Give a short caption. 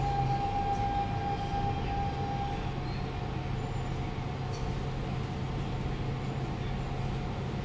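Interior of a Siemens C651 train car slowing into a station.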